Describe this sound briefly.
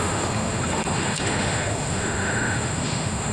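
Shallow creek water stirring and lapping around a wading angler, starting abruptly after a moment of silence.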